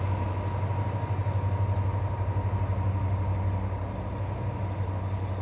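Norfolk Southern freight train passing at close range: a loud, steady low drone that pulses rhythmically, with a thin steady whine above it. The sound cuts off abruptly just before the end.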